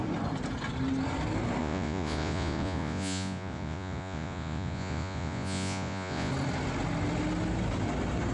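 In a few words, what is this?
garbage truck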